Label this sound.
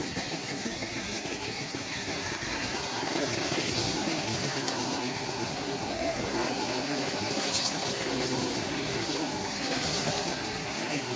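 passenger train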